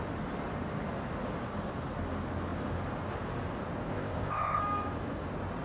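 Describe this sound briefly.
Steady hum of distant city traffic.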